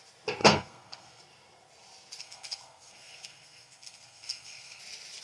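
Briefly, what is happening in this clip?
Tiny plastic diamond-painting beads poured from a bag through a plastic funnel into a small bottle.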